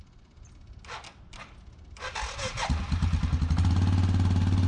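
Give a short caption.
ATV engine being started.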